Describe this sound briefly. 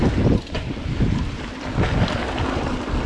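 Wind buffeting the GoPro's microphone as a mountain bike descends a dirt flow trail at speed, with tyre and frame noise surging unevenly over bumps and turns.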